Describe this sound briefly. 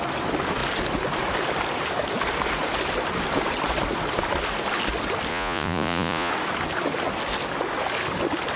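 Wind buffeting the microphone over water splashing and rushing along a surfski's hull as it is paddled through choppy sea; a steady, unbroken rush of noise.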